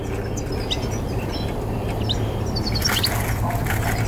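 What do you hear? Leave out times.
European goldfinches calling.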